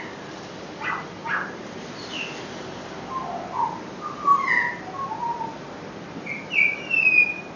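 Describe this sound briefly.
Pied butcherbird singing a varied run of short whistled phrases, its notes sliding up and down in pitch, with brief pauses between phrases.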